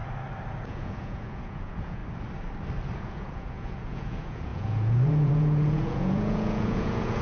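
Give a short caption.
Dodge Charger engine and road noise heard from inside the cabin, cruising steadily.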